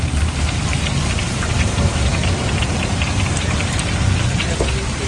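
Battered banana fritters deep-frying in a large wok of hot oil: a steady sizzle with dense crackling and popping.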